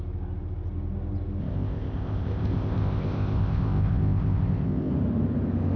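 Car engine running as the car approaches, growing steadily louder, with its hum shifting higher about five seconds in and a rushing tyre noise building toward the end.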